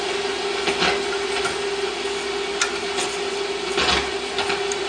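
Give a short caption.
Steady mid-pitched test tone from the restored 1936 Philco 116x radio's speaker, the signal generator's tone coming through the set during shortwave alignment as the RF trimmer is turned to peak the output. A few short clicks and crackles are scattered through it.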